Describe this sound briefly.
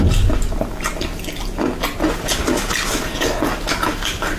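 Close-up eating sounds of greasy braised sheep intestine being bitten and chewed: a steady run of irregular wet smacks and clicks from the mouth and food.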